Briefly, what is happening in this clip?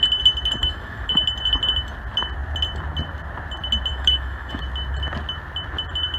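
A small bell ringing out one clear high note, struck again and again in quick irregular clusters as it jingles along with the walking. Under it are a steady hiss of distant road traffic and light footsteps on dry leaves and pine needles.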